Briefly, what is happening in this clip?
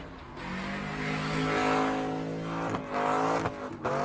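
Pickup truck doing a burnout and donuts: its engine revs hard in repeated surges, pitch rising and falling several times, while the spinning rear tires squeal and hiss on the pavement.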